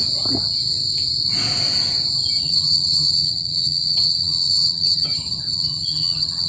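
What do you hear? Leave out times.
A steady, high-pitched insect chorus, a continuous shrill drone at two pitches.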